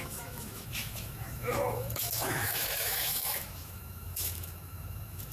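Handling noises: a sharp click a little over one and a half seconds in, with a short rustle and clatter around it, and another click near the end, over a steady low hum.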